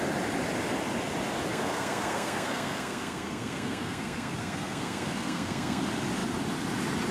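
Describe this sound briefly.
Ocean surf breaking and washing up a sandy beach.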